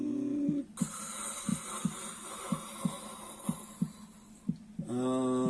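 Heartbeat sound, a double thump about once a second, under a chanted mantra: a held, humming note that stops about half a second in, a long breathy hiss of yogic breathing, and the held note starting again near the end.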